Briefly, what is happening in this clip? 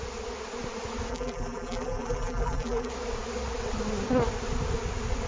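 A honeybee swarm buzzing, a steady dense hum.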